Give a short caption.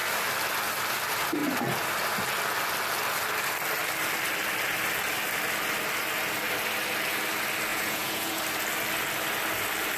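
Taro pieces simmering in yogurt liquid in a frying pan: a steady bubbling sizzle as the liquid cooks down.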